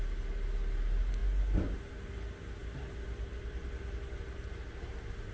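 An engine idling with a steady hum, with a heavier low rumble over the first two seconds that drops away abruptly.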